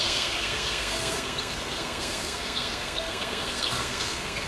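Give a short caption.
Outdoor ambience: a steady low background hum with scattered short bird chirps.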